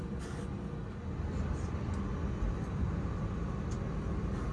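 Steady low rumble inside the cabin of an Airbus A320 on the ground with its engines running at idle. It grows slightly louder about a second in.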